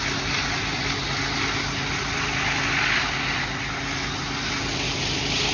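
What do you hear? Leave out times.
Diesel locomotive engines running steadily under load as a 120-car freight train climbs a grade, heard from on board the locomotive, with a steady rushing noise over the engine hum.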